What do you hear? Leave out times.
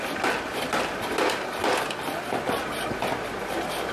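Fishmonger's cleaver chopping a large saltwater fish into chunks through its backbone.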